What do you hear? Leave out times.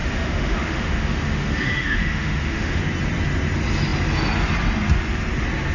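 Nakamura WT-250MMY twin-spindle CNC lathe running, a steady mechanical hum and rumble as its sub-spindle moves across to face the main spindle.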